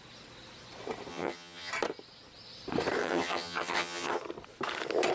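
Steel wire snare cable with its coil spring being handled and set down on a wooden board: rattling and scraping with a few sharp metallic clicks, busiest in the second half.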